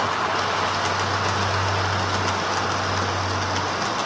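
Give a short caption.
OO-scale model freight train of bogie wagons running along the layout track: a steady rolling rattle of small wheels on rail with faint clicks, under a low hum that comes and goes.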